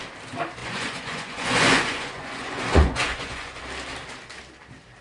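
An 18-inch PA subwoofer cabinet being shifted by hand: its plastic wrap rustles, with one dull low thump about three seconds in.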